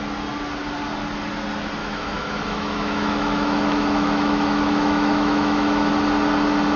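Hayward Super Pump VS variable-speed pool pump running with a steady hum, with water moving through the 2-inch plumbing. About two and a half seconds in it gets louder as its speed is stepped up from 2500 toward 2750 RPM.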